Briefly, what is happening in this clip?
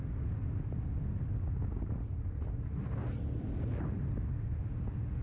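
Yamaha Ténéré 700's parallel-twin engine running as the bike rides along, with wind noise on the microphone.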